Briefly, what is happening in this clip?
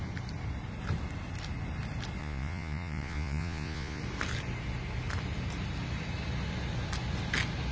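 Steady low engine rumble running throughout, with a few faint clicks.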